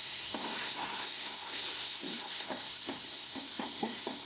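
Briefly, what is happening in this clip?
Hot cooking oil sizzling steadily in a large metal pot.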